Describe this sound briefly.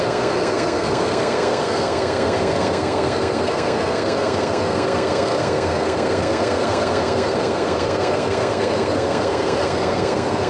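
Class 43 HST diesel power car running steadily while standing, a loud unbroken engine sound with a steady whine on top.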